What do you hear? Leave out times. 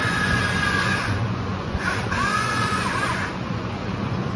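Small electric motors and plastic gearboxes of a toy RC tracked excavator whining as it drives and swings.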